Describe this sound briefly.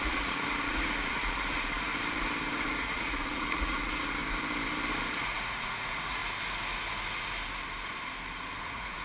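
Kawasaki KX500 single-cylinder two-stroke dirt bike engine running under way on a gravel trail, heard from a helmet-mounted camera over a steady rush of wind and road noise.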